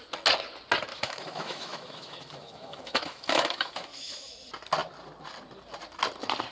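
Skateboards doing flatground tricks on stone paving: about eight sharp clacks of boards popping and landing, some in pairs under half a second apart, with wheels rolling over the slabs in between.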